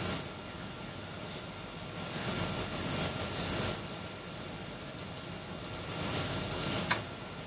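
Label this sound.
songbird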